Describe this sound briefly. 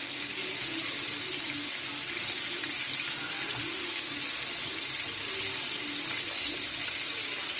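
Marinated chicken breast pieces sizzling steadily as they shallow-fry in hot oil in a pan, while tongs turn them.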